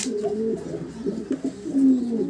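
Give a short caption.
Domestic pigeons cooing over and over in low, rolling calls.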